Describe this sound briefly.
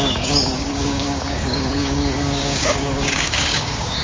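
Bumblebee buzzing in and around foxglove flowers.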